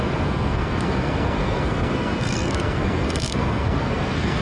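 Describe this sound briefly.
Steady rush of flowing river water, with a few brief high hissing sounds scattered through it.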